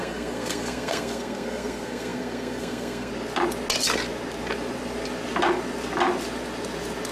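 A metal utensil knocking and clinking against a stainless steel pan while sliced onions are stirred in butter. There are about seven short, uneven clinks over a steady background hum.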